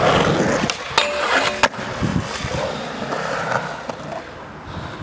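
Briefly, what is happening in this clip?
Skateboard wheels rolling over a concrete skatepark close to the microphone, with scattered sharp clacks and knocks from the board.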